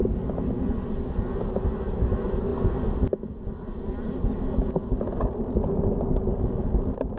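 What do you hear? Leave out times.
Wind buffeting the bike-mounted camera's microphone, over the rumble of a road bike's tyres rolling along a path.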